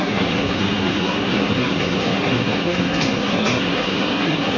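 Skid steer engine running steadily at close range, with a few faint clicks in the second half.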